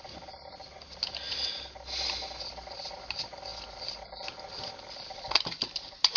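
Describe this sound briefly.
Irregular plastic clicks, knocks and scrapes from a screw being driven into an RC buggy's plastic chassis with a screwdriver while the car is handled, over a steady faint hum.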